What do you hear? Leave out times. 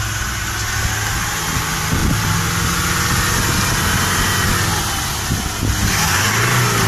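Toyota Hilux pickup's engine running under load as the truck wades through a muddy pool, water sloshing and splashing around its wheels.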